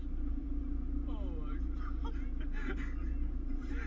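Car driving through floodwater, heard from inside the cabin: a steady low engine and road rumble with water splashing against the car, and brief voices of the people inside.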